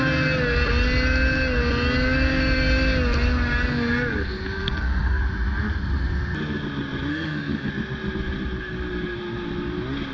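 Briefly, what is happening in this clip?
Snowmobile engine running as the sled is ridden over snow, its pitch climbing and dropping several times as the throttle is opened and eased off, with steadier low stretches between.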